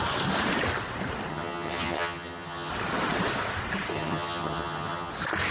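Shallow lake water lapping and sloshing in soft swells about every second and a half, with a sharper, louder splash near the end.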